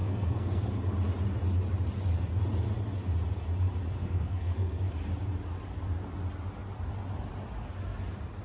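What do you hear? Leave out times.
City street traffic.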